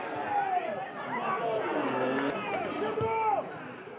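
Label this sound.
shouting voices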